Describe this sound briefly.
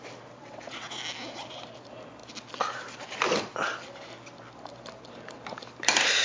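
Tire levering on a 10-inch electric scooter wheel: a steel bar and flathead screwdriver prying a stiff tube tire's bead over the rim, giving scattered scrapes and clicks.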